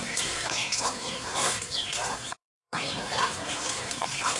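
Chickens clucking, with a moment of dead silence a little past halfway.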